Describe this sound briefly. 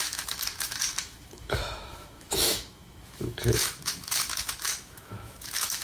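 A plastic 3x3 puzzle cube being turned by hand while it is solved: irregular runs of quick clicking and clacking turns, with short pauses between the runs.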